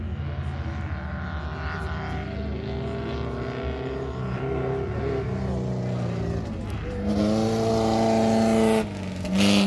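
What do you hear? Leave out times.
Volkswagen race car engines running hard on a dirt track.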